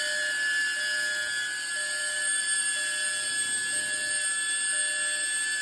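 Small ducted FPV drone's propellers whining steadily at several high pitches, with a drone detector's alert beeping faintly about once a second as it picks up the drone's signal.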